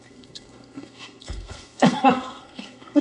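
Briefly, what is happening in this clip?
A woman's wordless vocal sounds while eating.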